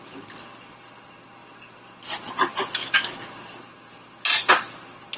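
Crusty sourdough loaf crackling as it is finished off with a bread knife and broken apart by hand on a wooden board. A cluster of small crackles comes about one and a half seconds in, and two sharp cracks, the loudest sounds, a little past halfway, then a few lighter clicks.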